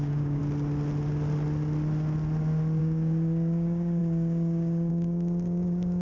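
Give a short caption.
Super FJ race car engine running hard at high revs, its pitch drifting slowly up and down.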